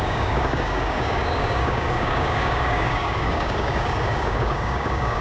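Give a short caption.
Motorcycle riding through city traffic.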